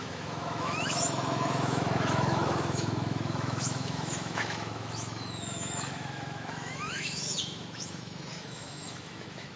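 Repeated high whistled calls, each sweeping steeply up and falling away, about once every second or so, over a low engine drone that swells about one to four seconds in, as of a vehicle passing.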